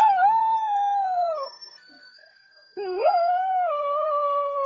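Small dog howling, two long howls about a second apart. Each swoops up quickly in pitch and then slides slowly down. The second starts about three seconds in and runs a little longer.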